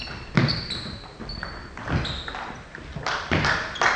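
Sports shoes squeaking briefly on a wooden sports-hall floor, with a few thuds and taps: one about half a second in, another near the middle, and three close together near the end.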